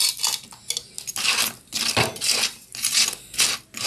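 Steel spoon scraping fried fish pieces from a terracotta bowl into a clay pot of thick vinegar-chilli paste and stirring them in: a run of short scrapes, roughly two a second.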